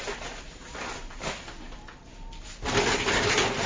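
Rustling of a large plastic shopping bag as a hand rummages in it, starting about three seconds in; before that, only light handling clicks.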